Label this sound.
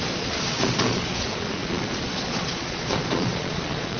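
packing machine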